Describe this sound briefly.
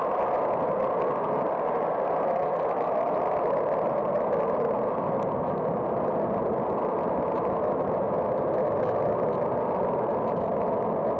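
Eurofighter Typhoon jets' twin Eurojet EJ200 turbofans at dry take-off thrust, without afterburner, as the jets take off and climb away.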